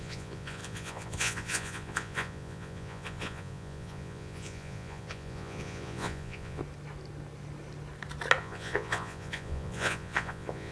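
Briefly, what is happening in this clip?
Eating sounds of peanut butter chocolate lava cake being chewed.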